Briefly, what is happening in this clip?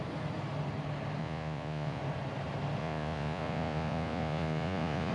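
RAM 1500 pickup towing a caravan driving slowly past over grass: a steady engine drone with tyre noise that grows louder as it approaches.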